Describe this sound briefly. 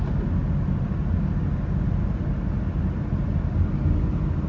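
Steady low rumble of a moving passenger vehicle, heard from inside the cabin.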